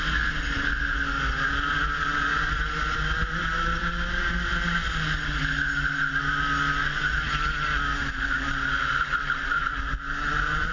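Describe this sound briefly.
Rotax Max 125cc two-stroke kart engine at racing speed, heard onboard.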